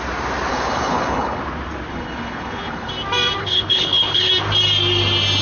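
Cars driving past with the rush of tyres and engines, then from about three seconds in several car horns honking in short repeated toots, loudest near the end.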